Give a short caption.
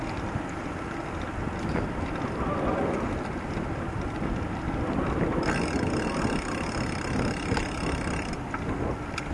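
Wind buffeting the microphone of a camera on a moving bicycle: a steady low rumble of noise.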